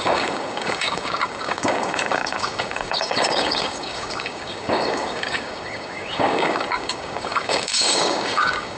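Small clicks and clinks of a long gun being handled and reloaded. One sharp, loud crack sounds about seven and a half seconds in.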